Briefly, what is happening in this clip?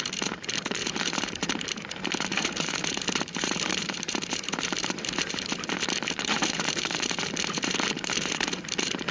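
Bicycle ridden hard over a rough dirt and grass trail: a steady, dense rattling and crackling from the bike and the jolting camera mount, over tyre noise on the dirt.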